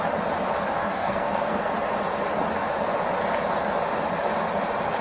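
Steady hissing background noise of idling vehicles, even and unbroken throughout.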